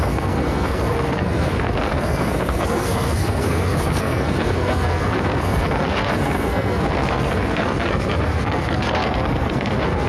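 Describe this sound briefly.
Wind rushing over a phone's microphone on board a fast-moving passenger train, over the train's steady running rumble.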